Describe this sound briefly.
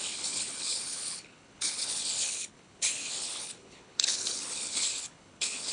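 Aerosol spray can of stove enamel paint hissing as it sprays an even coat onto an aluminium sheet.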